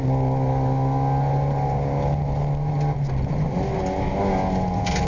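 Škoda Fabia 1.4 rally car's engine heard from inside the cabin, running hard at a steady pitch, then jumping higher in pitch about three and a half seconds in. A short clatter near the end.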